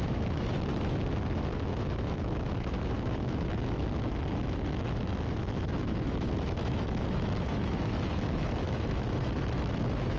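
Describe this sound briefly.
A 125cc two-stroke shifter kart engine running flat out at steady high revs, heard onboard at speed, with wind rushing over the microphone.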